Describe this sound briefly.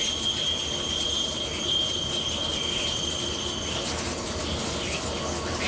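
Indexable carbide-insert drill cutting into a spinning workpiece on a CNC lathe under coolant spray: loud, steady hiss with a high, held whine.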